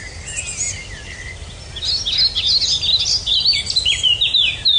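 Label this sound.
songbird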